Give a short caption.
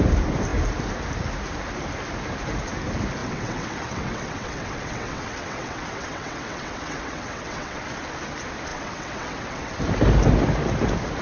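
Steady rain falling, with thunder.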